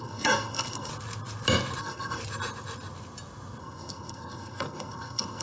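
Chef's knife sawing through a toasted sandwich, with scattered light crackling scratches from the crust. Two sharp clicks, about a second and one and a half seconds in, as the blade knocks against the ceramic plate.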